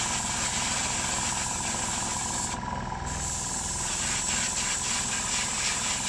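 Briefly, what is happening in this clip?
Airbrush spraying paint, a hiss of air that stops and starts several times as the trigger is let off and pressed again, over the steady hum of a small airbrush compressor.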